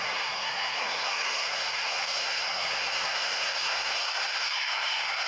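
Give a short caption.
Airbus A380 airliner landing.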